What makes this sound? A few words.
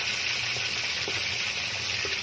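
frying oil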